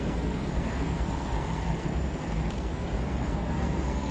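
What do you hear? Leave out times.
Racing go-karts running around an indoor track: a steady, loud, dense droning din.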